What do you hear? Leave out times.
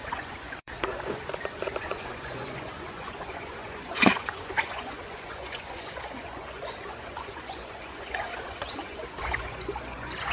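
Water sloshing and stick prodding among roots and leaves at a stream bank: rustles, knocks and splashes.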